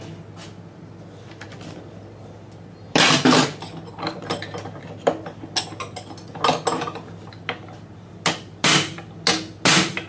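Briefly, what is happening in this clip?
Hammer blows on a steel punch set in a hole of a Massey Ferguson 440 tractor's 12-volt starter motor housing.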